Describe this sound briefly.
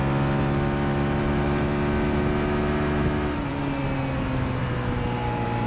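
Sport motorcycle engine on track, heard from on board: the revs climb steadily in each gear with sudden drops at three upshifts.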